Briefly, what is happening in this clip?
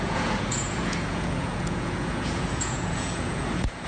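Sharp metallic clicks and clinks from steel forming-head parts and hand tools being handled, including circlip pliers at a retaining ring.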